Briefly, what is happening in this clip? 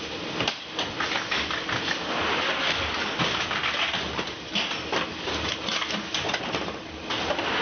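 Automated cress packing machine running: conveyor belts and a gripper moving rows of cress punnets into cartons.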